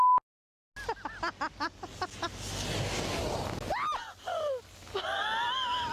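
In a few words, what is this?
vehicle splash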